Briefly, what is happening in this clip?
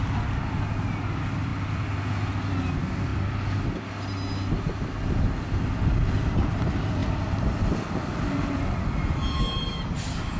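Wheel loader diesel engines running under load as the loaders push dirt and rock.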